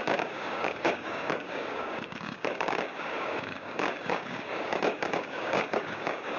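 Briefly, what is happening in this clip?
Fireworks display: aerial shells bursting in quick succession over a dense crackle of exploding stars.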